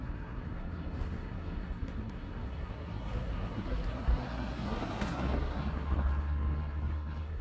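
A motor vehicle passing on the street, its engine and tyre noise swelling to a peak about five seconds in over a steady low rumble.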